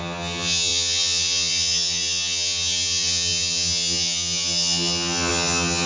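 Brazing torch flame hissing steadily as it heats a pipe joint on a rotary refrigeration compressor. A short burst comes just after the start, then the steady hiss from about half a second in.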